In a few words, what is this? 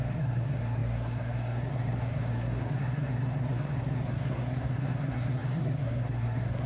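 truck engine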